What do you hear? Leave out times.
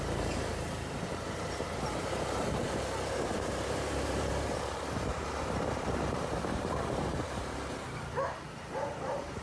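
Kymco Super 8 motor scooter riding along the road: steady engine and road noise.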